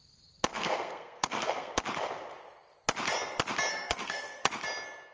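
Glock 43X 9mm pistol firing: three spaced shots, then a rapid string of about six, then another string beginning near the end, each shot echoing off the range. A high metallic ring hangs under the rapid string.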